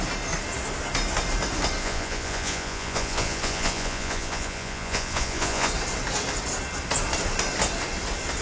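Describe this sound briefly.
Canadian National freight train's hopper cars rolling steadily past: a continuous low rumble of steel wheels on rail, with clicking over the rail joints.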